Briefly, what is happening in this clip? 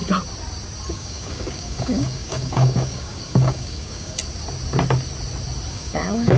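A steady high chirr of night crickets, with scattered clicks and low knocks of tamarind pods being picked up and shifted on a woven bamboo tray.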